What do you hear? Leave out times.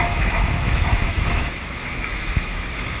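Sailboat under way on the open ocean: a steady rush of wind and sea water, with wind rumbling on the microphone and a few faint knocks.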